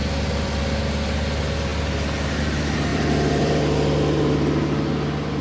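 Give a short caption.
Semi truck's diesel engine idling steadily with a low, even hum.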